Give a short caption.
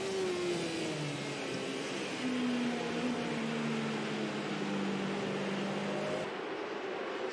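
Racing motorcycle engine at speed, heard from an onboard camera.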